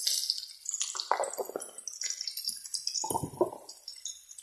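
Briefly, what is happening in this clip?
Potato cubes frying in a little oil in a steel kadai: faint, scattered crackling and spitting pops.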